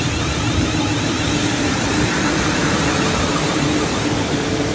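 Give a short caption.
A South Western Railway Class 450 Desiro electric multiple unit passing close by.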